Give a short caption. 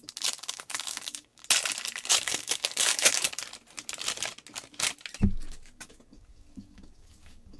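Shiny foil trading-card pack wrapper crinkling and being torn open by gloved hands, in repeated bursts with short pauses.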